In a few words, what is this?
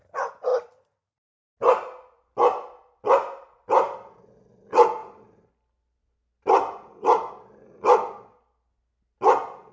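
dog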